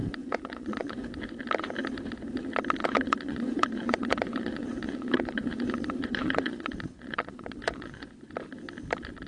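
Mountain bike rolling fast downhill over loose gravel: tyres crunching on stones, under frequent sharp clicks and knocks from the bike rattling over the bumps. It eases off for a couple of seconds past the middle.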